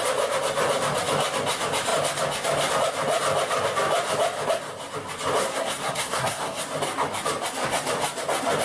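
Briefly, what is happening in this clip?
Small die grinder with a thin friction cut-off disc slicing through the sheet steel of a filing cabinet: a loud, steady abrasive grinding noise that drops briefly a few times, where the disc lifts off the cut.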